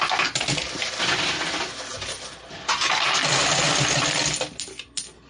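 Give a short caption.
Coin pusher machine clattering.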